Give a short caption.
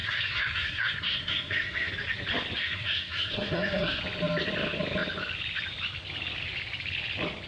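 Birds chirping and twittering throughout, in quick repeated notes.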